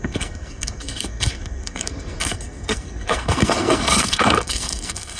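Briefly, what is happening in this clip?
Unboxing handling noise: a cardboard product box and its inner flaps being lifted and opened, with scattered taps and scrapes of the box parts.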